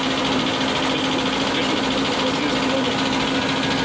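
Diesel injection pump test bench running: a steady machine hum with an even hiss over it.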